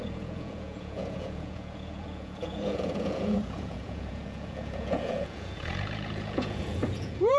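Rock buggy engine running at low crawling speed, with some clatter as it works over the rock. Near the end, a loud run of short, pitched squeals sets in, each rising and falling, several in quick succession.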